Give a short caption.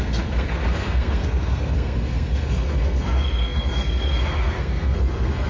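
Loaded freight train of covered hopper cars rolling past with a steady low rumble.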